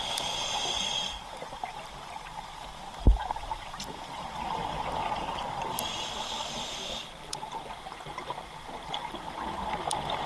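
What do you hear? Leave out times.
Goliath grouper barking.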